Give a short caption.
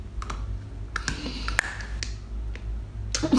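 Close-up eating sounds of a person biting and chewing sauced lobster meat: irregular wet smacks and sharp clicks of the mouth, over a low steady hum.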